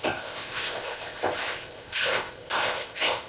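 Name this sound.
mixing bowl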